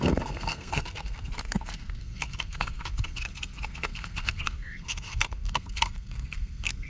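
Scales being scraped off a large whole red snapper with a small blade: a fast, irregular run of scratchy clicks and scrapes.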